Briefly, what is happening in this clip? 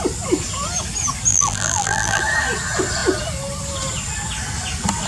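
Rural outdoor ambience.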